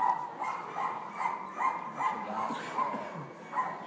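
A small dog yapping in a steady run of short, high barks, about three a second, with a brief pause near the end.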